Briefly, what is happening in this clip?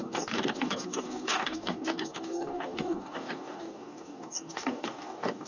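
Workbench hardware fitting: a cordless drill driving screws into the roller brackets of a sliding cabinet door, and metal parts and a sliding-door track being handled and laid on the panel. Many sharp clicks and knocks.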